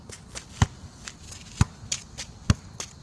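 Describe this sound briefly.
A football juggled with the outside of the left foot.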